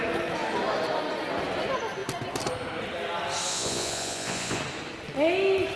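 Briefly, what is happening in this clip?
A ball bouncing a few times on a sports-hall floor, amid voices chatting in the echoing hall.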